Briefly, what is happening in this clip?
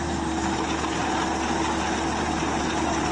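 Bobcat E26 mini excavator's 24.8 HP Kubota diesel running steadily while the machine travels and turns on its rubber tracks.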